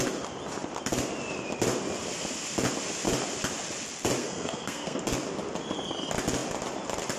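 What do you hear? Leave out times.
Many fireworks going off at once.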